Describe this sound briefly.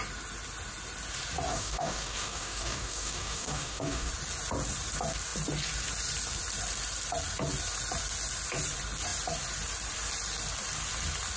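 Chopped onion, garlic and green onion sizzling in a little oil in a non-stick wok, the sizzle growing steadily louder as the oil heats. A wooden spoon stirs them, with many light taps and scrapes against the pan.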